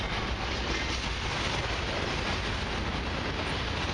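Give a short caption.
Canadian Pacific loaded crude oil freight train rolling steadily through a road crossing: a continuous heavy low rumble of tank-car wheels on the rails.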